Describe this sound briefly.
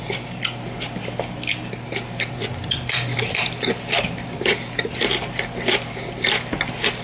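Close-miked crunching and chewing of raw baby carrots dipped in hummus.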